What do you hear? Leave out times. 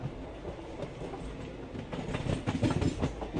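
Indian Railways passenger train running at speed, its wheels clattering over rail joints in an irregular stream of sharp clicks over a steady rumble.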